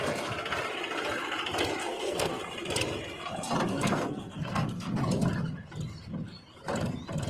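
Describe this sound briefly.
Farm tractor's diesel engine running steadily while it hauls a loaded trailer over a rough dirt track, with occasional knocks and rattles.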